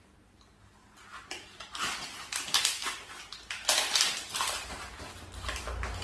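Chocolate bar wrapper and foil crinkling as it is handled and unwrapped, in irregular crackles that start about a second in. A low rumble sits under it in the second half.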